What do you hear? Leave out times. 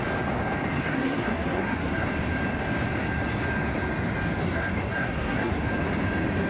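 Freight train's cars rolling steadily past, a continuous rumble of wheels on rail with a thin, steady high tone running through it.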